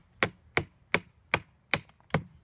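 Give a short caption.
Forged bushcraft axe, a steel hatchet head set through a wooden club handle, chopping into a stick braced on a stump.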